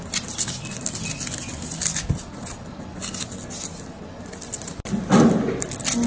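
Small knife scraping at a red onion's root end and papery onion skin crackling as it is peeled, a scatter of light clicks and rustles. A louder rustle comes just before the end as the outer skin is torn off by hand.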